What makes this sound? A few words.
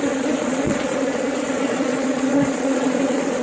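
honeybees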